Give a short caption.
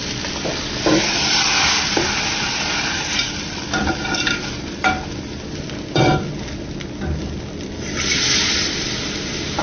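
Pasta and tomato purée sizzling in a hot skillet while a plastic spoon scrapes and stirs it.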